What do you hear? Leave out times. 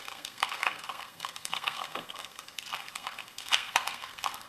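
Plastic layers of a Rubik's 2x2 mini cube being turned quickly by hand: an irregular run of small clicks and clacks as the faces snap round.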